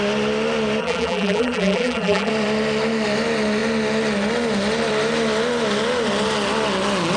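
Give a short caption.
Dodge Ram pulling truck's diesel engine running hard at full throttle under the load of a pulling sled, its engine note wavering rapidly up and down.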